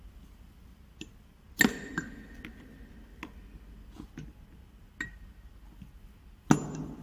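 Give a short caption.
Stainless steel ball valve parts knocking and clinking against each other as they are handled during disassembly.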